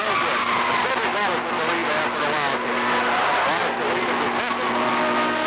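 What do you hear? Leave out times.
Basketball sneakers squeaking on a hardwood gym floor in many short chirps, with a basketball bouncing and a crowd's steady background noise and voices.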